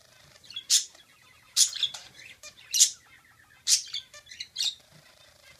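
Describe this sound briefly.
Budgerigars chirping and warbling as a courting pair.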